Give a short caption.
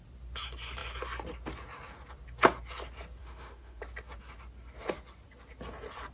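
Hands unboxing a GoPro Hero 11 camera: soft rustling and scraping of the packaging.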